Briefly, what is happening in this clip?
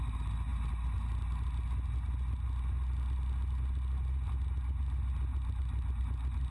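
Motorcycle engine running at a steady cruise, under heavy low wind rumble on a camera mounted on the moving bike. A faint whine from the engine drifts slowly in pitch.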